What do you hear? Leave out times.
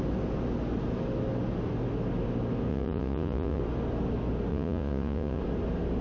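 Automatic tunnel car wash heard from inside the car: a loud, steady mix of water spray hitting the body and glass over the rumble and whine of the tunnel's equipment.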